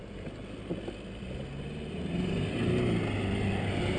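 Toyota Hilux pickup's engine running as it drives toward the camera, getting louder from about halfway through, its pitch rising and falling as the driver works the throttle.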